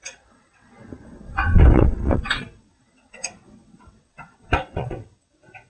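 Light clicks and rustling from handling insulated wires as their crimp terminals are pushed onto the terminals of a mechanical hour meter, with a longer rustle about one and a half seconds in and several separate clicks after it.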